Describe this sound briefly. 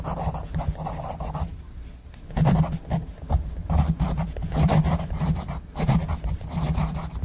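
Coloured pencil scratching on paper in quick, uneven back-and-forth colouring strokes.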